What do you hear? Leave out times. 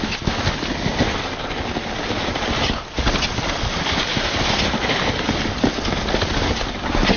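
Trek Rail electric mountain bike ridden down a snowy, muddy forest trail: tyres rolling over snow and leaves, with repeated knocks and rattles from the bike over bumps and wind buffeting the microphone.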